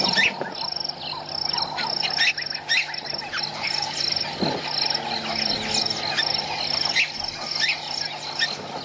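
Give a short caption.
Evening bush chorus of insects.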